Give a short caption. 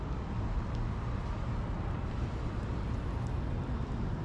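Downtown street traffic with a steady low rumble of engines.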